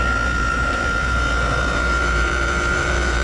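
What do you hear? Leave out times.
2014 American Standard 13 SEER 2.5-ton heat pump outdoor unit running through its defrost cycle.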